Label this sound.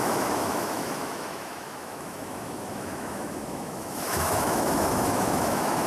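sea waves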